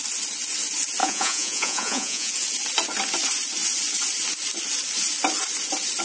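Chopped onion, green chilli and garlic sizzling steadily in hot oil in a nonstick frying pan, with a spatula scraping and stirring them now and then.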